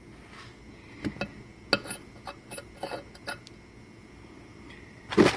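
Small metallic clicks and taps of a valve and its parts being handled on a bare aluminium LS cylinder head, as the valve stem is slid back into its guide. A louder clatter of handling knocks comes near the end.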